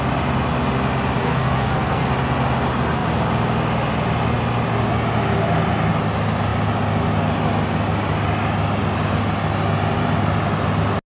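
Several farm tractor engines running hard together under heavy load, hauling a stuck, overloaded sugarcane trolley: a steady, dense engine drone. The sound cuts out for a moment near the end.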